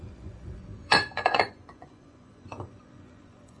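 A utensil or dish clinking against the salad bowl while chopped egg is added: a quick cluster of ringing clinks about a second in, then a fainter one a second later.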